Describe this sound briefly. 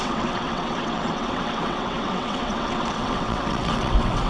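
Water running steadily down a Gold Hog Multi Sluice's scrubber mat and spilling into its tub, with a faint steady hum underneath; the water is slowed by the sluice's low pitch of about five and a half degrees.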